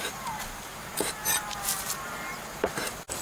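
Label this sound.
knife chopping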